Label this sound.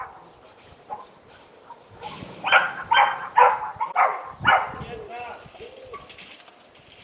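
dog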